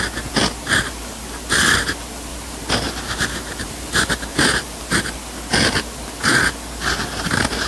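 Fountain pen nib scratching on paper as Korean characters are written, a dozen or so short, faint strokes with brief pauses between them.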